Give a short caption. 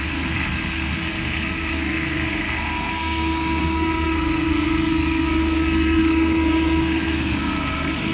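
Steady drone of the foam punching line's machinery running.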